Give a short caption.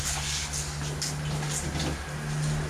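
Scattered light clicks and knocks, as of small objects being handled, over a steady low hum.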